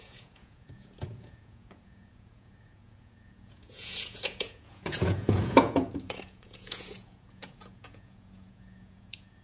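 Steel tape measure being handled and its blade pulled out over a wooden hive box: short bursts of rattling and scraping, the longest cluster about halfway through, with a few single clicks.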